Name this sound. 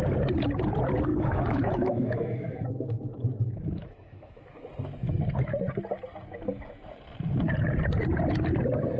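diver bubbles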